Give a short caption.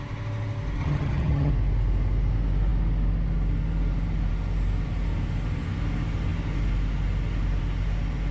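John Deere 8235R tractor's diesel engine running.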